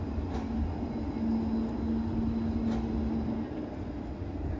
Sound effects > Vehicles
Tram driving near station at low speed in Tampere. Recorded with iphone in fall, humid weather.